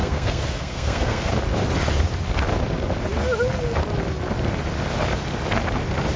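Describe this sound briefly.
Speedboat running fast through the sea: a steady rush of water and spray along the hull, with heavy wind buffeting on the microphone.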